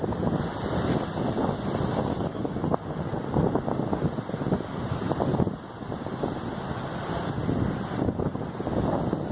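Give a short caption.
Wind buffeting a phone's microphone in uneven gusts, over the wash of sea surf breaking on rocks.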